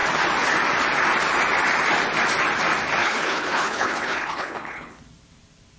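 Congregation applauding, a dense patter of many hands clapping that dies away about four and a half seconds in.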